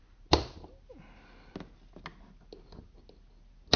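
Short bungee cords hooked into plastic loops on a kayak's deck snapping tight against a plastic storage box: two sharp snaps about three and a half seconds apart, with light clicks and handling between.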